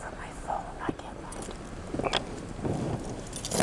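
Microphone handling noise: irregular rustles and scrapes with a few sharp clicks, under faint indistinct voices.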